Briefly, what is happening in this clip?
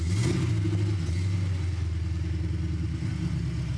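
AMC 304 V8 with throttle-body fuel injection idling at about 1100 rpm, heard from inside the car's cabin.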